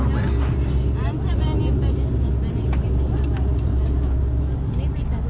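Bombardier Q400's turboprop engines running on the ground, a loud steady low drone with a deep hum, heard from inside the cabin.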